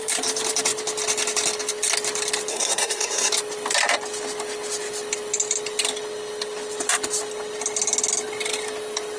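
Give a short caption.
Hand tools clicking and knocking irregularly as spark plugs are unscrewed from a car engine.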